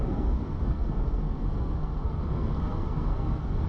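Yamaha MT-03's parallel-twin engine running steadily at a cruise, mixed with wind rushing over the microphone.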